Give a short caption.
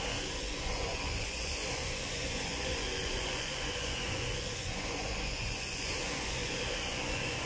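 Steady, even hiss of ship engine-room background noise, with no distinct knocks or clicks from the hand work.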